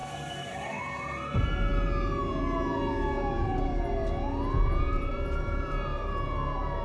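A wailing siren repeatedly rising quickly, then falling slowly in pitch, about once every three and a half seconds. About a second in, a loud low rumble sets in suddenly beneath it and carries on.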